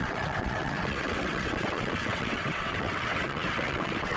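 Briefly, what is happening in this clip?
Small engine of a three-wheeled auto-rickshaw running steadily on the move, with road and wind noise.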